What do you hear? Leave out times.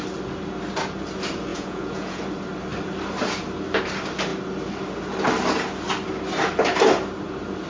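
Frozen-food boxes and bags being handled and set into the door shelves of an open top-mount freezer.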